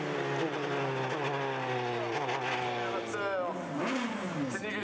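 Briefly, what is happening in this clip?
Single-seater race car engines at high revs: a Dallara F308 Formula 3 car with its Mercedes four-cylinder engine climbs through the gears, its pitch rising and falling again and again with each shift and braking.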